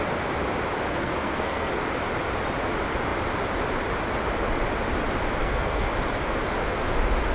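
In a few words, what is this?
meadow bunting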